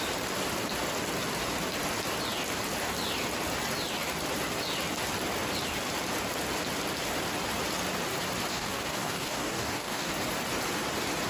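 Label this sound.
rain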